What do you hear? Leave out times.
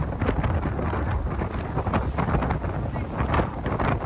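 Wind buffeting the microphone in an open convertible classic car on the move, over a steady rumble of road and engine noise.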